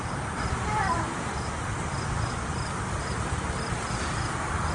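An insect chirping in an even rhythm of short, high chirps over a faint steady hiss. A child's voice rises and falls briefly about a second in.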